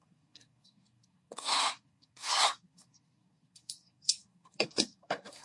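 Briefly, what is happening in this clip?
Trading card box and pack wrappers being torn open.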